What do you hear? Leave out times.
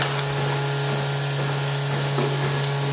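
Milking parlour machinery running: a steady hum and hiss from the milking system's vacuum. A few short metallic clanks and knocks come from milking units and hoses being handled.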